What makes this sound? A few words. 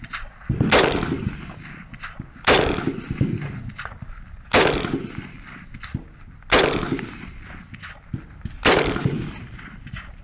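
rifle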